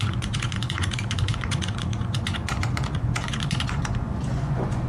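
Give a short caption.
Continuous fast typing on a custom Montage prototype mechanical keyboard: retooled Cherry MX Black linear switches lubed with Krytox 205g0 on 52 g springs, in a 1.5 mm aluminium top-mount plate, with Permatex-lubed stabilizers.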